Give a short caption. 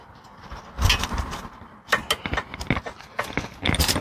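Hands handling a bicycle's mechanical disc brake caliper and rotor while fitting paper shims: a run of irregular light clicks and taps.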